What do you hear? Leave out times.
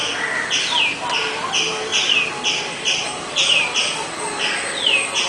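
Birds calling.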